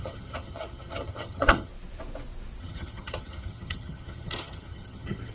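Scattered light clicks and taps of hands handling TV parts and tools during disassembly, with a sharper click about one and a half seconds in and another near the end.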